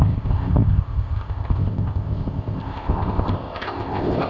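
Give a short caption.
Wind buffeting the microphone and tyre-on-asphalt rumble from a Gios FRX mountain bike being ridden along a street, with scattered clicks and rattles from the bike.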